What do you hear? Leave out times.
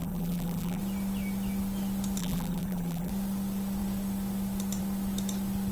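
About eight sharp clicks of calculator keys being pressed, in small groups, while a sum is worked out. A steady low hum runs under them.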